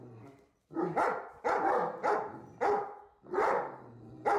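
Big dog barking: about six loud barks in a row, starting about a second in.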